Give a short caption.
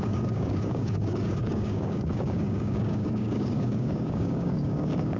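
Yamaha MT-25's parallel-twin engine running steadily at riding speed, with wind rushing over the camera microphone.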